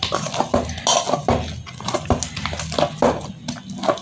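Hands pressing and turning an oil-coated ball of dough in a stainless steel bowl: irregular short smacks and clicks, a few each second.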